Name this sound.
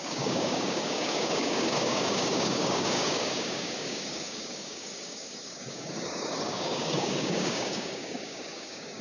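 ocean waves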